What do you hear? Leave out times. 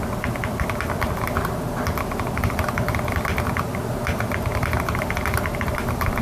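Typing on a Tada68 aluminium-case mechanical keyboard fitted with lubed and filmed Gateron Yellow Milky linear switches, lubed Cherry screw-in stabilisers, foam in the case and MT3 keycaps: a steady, fast stream of keystrokes.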